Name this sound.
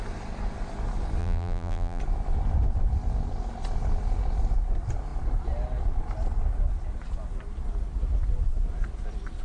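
car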